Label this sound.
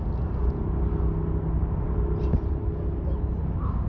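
outdoor ambience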